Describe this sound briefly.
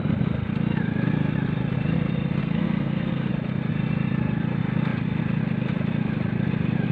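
Small motorcycle engine running steadily while being ridden along a rough dirt trail, heard from the bike itself, with a faint held whine above the engine note.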